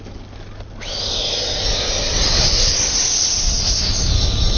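90 mm WeMoTec Midi Evo electric ducted fan spooling up about a second in: a high whine with a rushing hiss that climbs in pitch and loudness, then holds steady as the model jet taxis on grass.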